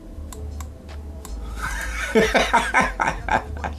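A man laughing: a run of short chuckles about two seconds in, after a few faint clicks.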